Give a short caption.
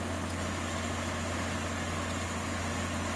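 A large circular sawmill running, its drive motor and big spinning blade making a steady low drone that does not change.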